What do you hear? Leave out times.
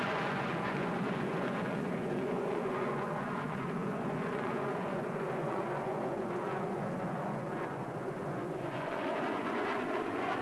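De Havilland DH.110 twin-jet fighter flying a display pass.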